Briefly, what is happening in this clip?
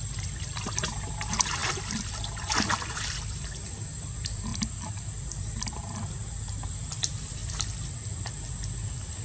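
Water splashing and trickling as a young monkey swims in a shallow stone pool and climbs out, dripping onto wet stone steps. Scattered small knocks and clicks come through along the way.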